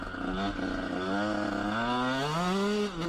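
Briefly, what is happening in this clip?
KTM SX 125's two-stroke single-cylinder engine revving hard under way, its pitch climbing and falling back several times as the rider works the throttle.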